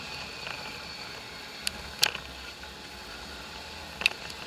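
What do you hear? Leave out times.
Polaris off-road vehicle driving along a rough dirt trail: a steady low engine and drivetrain drone under a scatter of sharp clicks and knocks.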